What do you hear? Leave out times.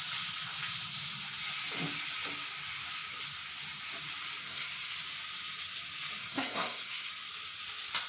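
Masala-coated fish steaks shallow-frying in oil in a pan, a steady sizzle.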